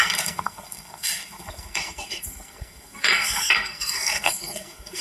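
Steel ladle and serving bowl clinking and scraping against a steel kadai as raw mango pieces are tipped into the curry and stirred: a few sharp, separate clinks, the loudest a little past halfway.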